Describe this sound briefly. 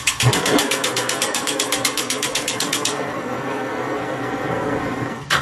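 Gas stove burner being lit.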